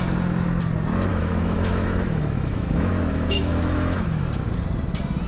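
Bajaj Pulsar NS200 single-cylinder motorcycle engine running in traffic, its pitch rising and falling as the throttle opens and eases off. Three short horn beeps come about half a second in, around the middle, and near the end.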